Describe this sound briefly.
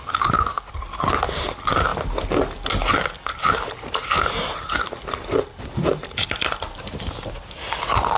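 Close-miked biting and chewing of a hard, brittle food, with many sharp crunches in quick succession.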